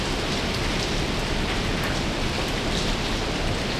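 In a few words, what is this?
rain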